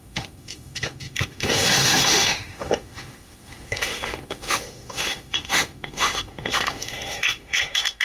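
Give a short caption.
Hand-handling of joint-rolling gear over a metal tray: a string of small clicks, taps and scratchy rubbing from a joint roller and an herb grinder.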